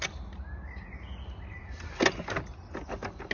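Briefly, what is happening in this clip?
Car battery being manoeuvred into the engine bay, with scattered knocks and plastic-and-metal clunks as it is lifted and lowered.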